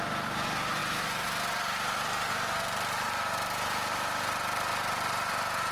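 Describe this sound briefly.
Husqvarna riding lawn mower's engine running steadily as the mower is driven around.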